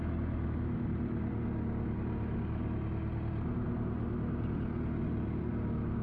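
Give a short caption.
Universal 650 tractor's four-cylinder diesel engine running steadily while the tractor is driven along, towing a trailer.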